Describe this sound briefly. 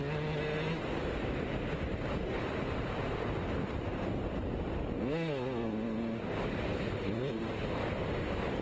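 Dirt bike engine being ridden hard, revving up and dropping back again and again as the throttle is worked and gears change.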